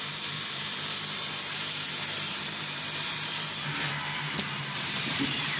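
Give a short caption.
Automatic screw-fastening machine running: a steady low hum with the electric screwdriver's thin whine as it spins screws in, and two loud bursts of hissing air from the pneumatic valves and cylinders.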